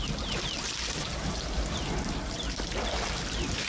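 African savanna elephants drinking and wading in a muddy pool: scattered water splashes and squelches, the sharpest one near the end. A bird's short falling chirps repeat over them.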